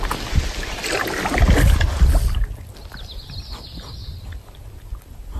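Canoe moving on calm water: water swishing along the hull with a low rumble on the microphone, loudest about one and a half seconds in. It cuts off suddenly a little later, leaving a much quieter background with a faint high whistle falling in pitch and a few light knocks.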